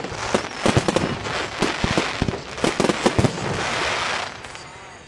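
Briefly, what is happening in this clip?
Fireworks display in a rapid barrage.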